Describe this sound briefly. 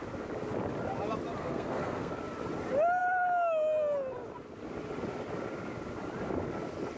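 Wind buffeting the phone's microphone and water rushing past a banana boat being towed at speed, a steady loud noise.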